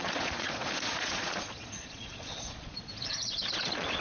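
Thin plastic sheeting rustling and crinkling as it is gripped and pulled over grass, loudest in the first second and a half and again near the end. A bird chirps in a quick trill a little past halfway.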